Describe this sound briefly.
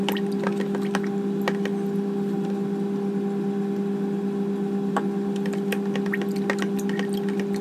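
A metal spoon stirring thick pandan-coloured kue lapis batter in a plastic bowl: soft wet squishing with light scattered clicks of the spoon against the bowl, over a steady hum.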